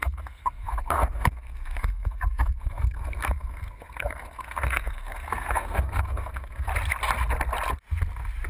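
Ocean water sloshing and splashing against a surfboard's nose and a camera mounted on it, as the board moves through the chop. There is a steady low rumble from water and wind on the microphone and many irregular splashes, with a brief gap near the end.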